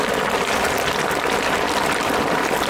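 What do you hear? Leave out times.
Beef ribs deep-frying in oil heated to about 200 °C in a kazan: loud, steady sizzling and crackling with dense popping of spitting fat, cold meat searing in very hot oil.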